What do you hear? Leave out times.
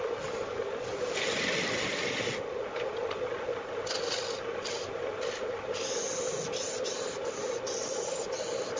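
A large wooden blank spinning on a wood lathe while it is sanded by hand: a steady sanding noise over a steady hum from the lathe.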